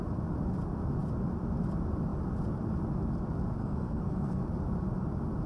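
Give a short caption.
Steady in-flight rumble of jet engines and rushing air, heard from inside a KC-30A tanker aircraft.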